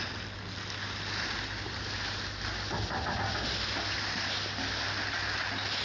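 Large plastic sheets rustling and crinkling as they are lifted, pulled and shaken out, busiest in the middle and later part, over a steady low hum.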